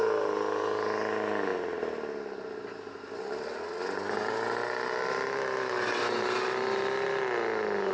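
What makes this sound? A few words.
car engine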